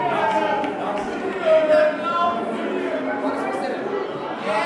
Loud party, drunk crowd
Party, chatter, cheer, club, crowd, drunk, loud, people, shout, walla